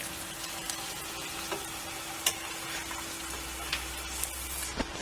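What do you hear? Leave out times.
Ground meat, eggs and cheese sizzling steadily in a stainless steel frying pan over a low gas flame, with a few sharp clicks of a metal spoon against the pan.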